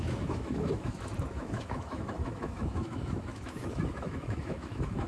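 Small fishing boat's outboard motor running steadily at low trolling speed.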